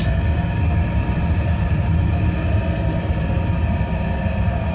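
Ductable AC fan coil unit's indoor blower running with an excessively loud, steady low rumble and hum, the noise the technician goes on to trace to the blower motor's worn bearings.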